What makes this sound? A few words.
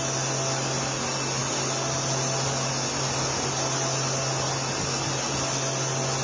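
milling machine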